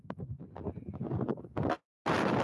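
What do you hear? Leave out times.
Wind buffeting the microphone in irregular gusts.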